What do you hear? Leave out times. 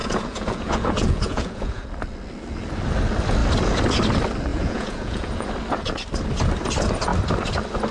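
Mountain bike riding a downhill dirt trail, heard from a GoPro. The tyres rumble over the ground, and the bike clatters with many quick clicks and knocks over the bumps.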